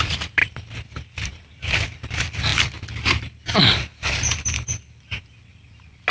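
Footsteps through grass with camera-handling rustles and knocks. About three and a half seconds in comes a loud tone sliding down in pitch, followed by three short high chirps.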